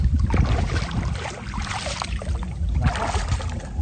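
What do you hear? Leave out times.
Water splashing and sloshing as a green mesh fish trap is handled and staked in shallow floodwater.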